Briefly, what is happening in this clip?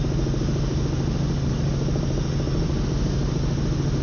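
Helicopter in flight: steady, loud engine and rotor noise.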